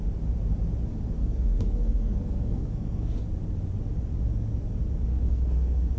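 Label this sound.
rumble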